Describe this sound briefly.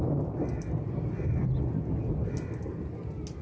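Thunder rolling in a rainstorm.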